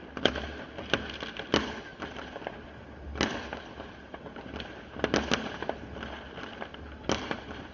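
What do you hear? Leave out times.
Fireworks going off all around.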